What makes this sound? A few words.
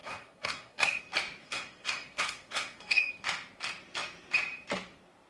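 pepper mill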